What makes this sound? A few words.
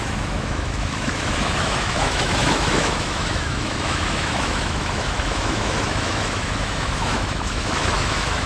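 ocean waves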